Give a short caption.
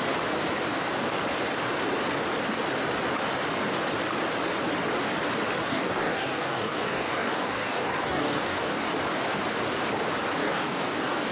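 Shallow stream rushing and splashing over rocks close by, a steady, loud wash of water that does not change.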